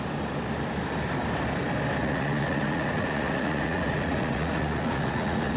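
Old Liebert rooftop refrigeration unit running: its semi-hermetic compressor and condenser fans make a steady hum and rush with a faint steady high whine. The system is low on refrigerant and the compressor is running very hot.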